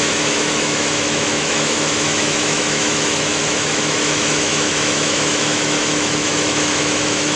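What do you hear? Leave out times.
Heavy equipment engine running steadily at constant speed, a loud even drone with a strong hum that does not change.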